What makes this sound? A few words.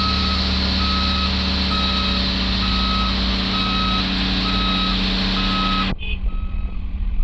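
reversing alarm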